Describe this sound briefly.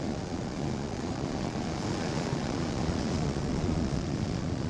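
Ocean surf breaking and washing up onto a sandy beach.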